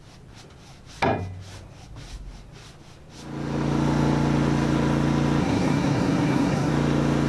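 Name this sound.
band sawmill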